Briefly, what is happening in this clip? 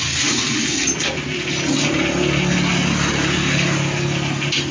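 Old Pakistani-built horizontal diesel engine with a large flywheel running steadily: a low, even hum with sharp metallic clicks and knocks scattered over it.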